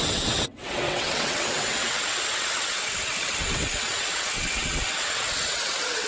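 Handheld angle grinder cutting stone at a kitchen counter edge: a loud, hissing grind with a steady high motor whine. The whine drops in pitch near the end as the grinder slows.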